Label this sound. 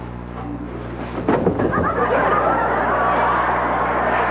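audience laughter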